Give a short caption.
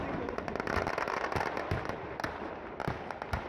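Firecrackers going off in a dense, rapid crackle of many small bangs.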